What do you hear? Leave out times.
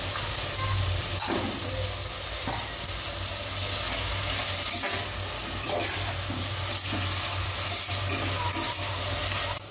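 Sliced onions sizzling in hot oil and ghee in an aluminium pressure-cooker pot, frying toward brown. A perforated steel spatula scrapes and stirs against the pot several times.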